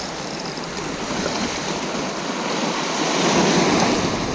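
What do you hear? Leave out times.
Small sea waves washing and breaking over a flat rock shelf, with wind on the microphone.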